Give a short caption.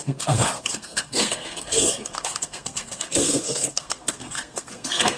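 Close-up eating sounds: chewing and mouth smacking on steamed buns, with irregular clicks of a spoon and chopsticks against a glass and plates.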